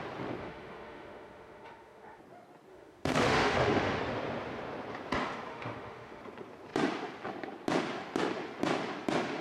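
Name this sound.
fireworks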